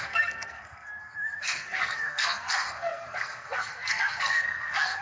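A dog whining in long, high, drawn-out whines that slide down in pitch at their ends, one after another, with scattered short clicks.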